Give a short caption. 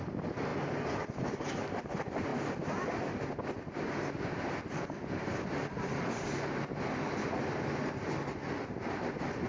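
Moving passenger train heard from inside the coach: a steady, loud running rumble with continual rail clatter.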